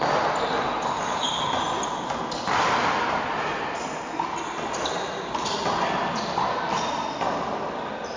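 Small rubber handball smacking off hands, wall and floor, with athletic shoes squeaking on the gym floor as players shuffle about; the loudest hit comes about two and a half seconds in.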